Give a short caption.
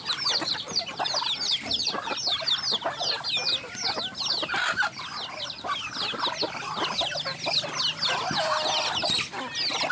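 A flock of free-range chickens clucking, with a constant chorus of rapid, high, falling chirps over it.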